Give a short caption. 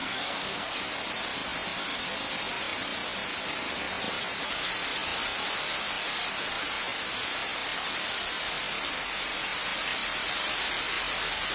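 Steady heavy rain falling on leaves and waterlogged ground: an even, unbroken hiss.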